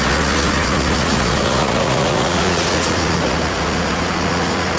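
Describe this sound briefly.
Steady rumble of road traffic with a low hum underneath.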